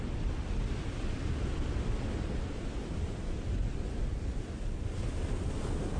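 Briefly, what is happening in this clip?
Ocean surf on a beach: a steady low rumble of waves.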